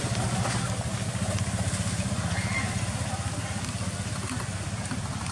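A low, steady engine hum with a fast, even pulse, fading slowly. A few faint clicks over it, the sharpest about four and a half seconds in.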